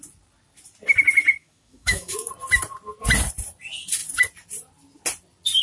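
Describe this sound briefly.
Yellow-vented bulbul (trucukan) singing.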